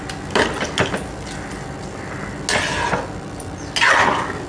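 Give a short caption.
A slotted ladle stirring a watery mix of rice, dal and vegetables in a pressure cooker: wet sloshing and squelching, broken by irregular short knocks and scrapes of the ladle against the pot.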